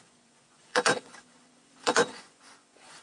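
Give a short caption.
A mallet tapping a chisel into a wooden gunstock, setting in the outline of a flintlock long rifle's sideplate inlet.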